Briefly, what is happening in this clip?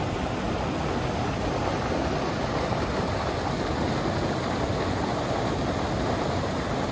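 Clear mountain stream rushing over rocks and boulders in small cascades: a steady wash of water that grows gradually louder.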